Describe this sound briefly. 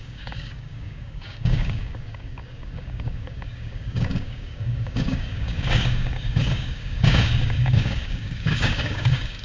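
Wild mouse roller coaster car running along its steel track, with a steady rumble and frequent knocks and rattles that come in louder surges.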